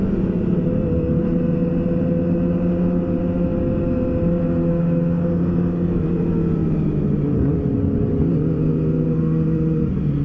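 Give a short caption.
Kawasaki ZX-6R 636 inline-four sport bike engine and exhaust under way at low road speed. The revs climb and drop several times as it pulls away and eases off, with longer steady stretches in between.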